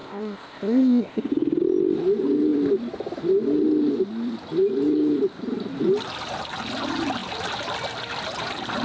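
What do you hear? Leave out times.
Domestic pigeons cooing over and over, low rising-and-falling coos from several birds.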